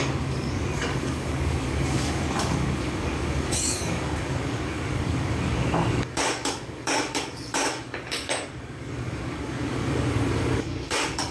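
Sharp hammer blows in two runs, a few strikes a second, about halfway through and again near the end, over a steady low rumble, typical of tire-changing work on a scooter wheel.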